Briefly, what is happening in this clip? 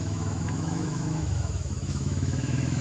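A motor vehicle engine running close by.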